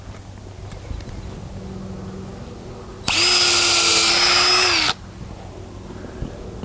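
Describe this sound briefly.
Cordless drill boring holes into an avocado tree's flare roots.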